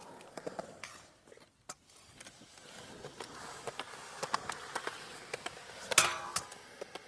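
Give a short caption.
Stunt scooter's small wheels rolling over concrete in two runs, with sharp clacks as the scooter hits the ground on tricks and landings.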